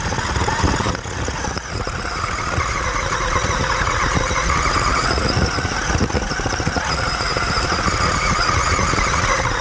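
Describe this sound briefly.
Radio-controlled buggy's motor whining as it drives, the pitch rising and falling with its speed, over a steady rushing noise, heard from a camera mounted on the car.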